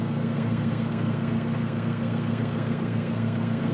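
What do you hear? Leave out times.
John Deere compact tractor's diesel engine running steadily, heard from inside the cab.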